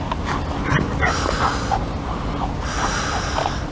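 A poodle breathing hard and snuffling at close range while it noses and nips at a man's sandal. Two soft breathy spells, near the start and about three seconds in, with a few faint short ticks between them.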